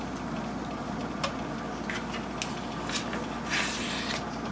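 Light scraping and a few soft clicks of a metal spoon scooping butter from its paper wrapper and tapping it into an empty saucepan, with a short rustle about four seconds in.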